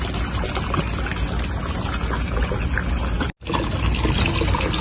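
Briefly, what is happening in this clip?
Hot spring water pouring and trickling steadily into a bath.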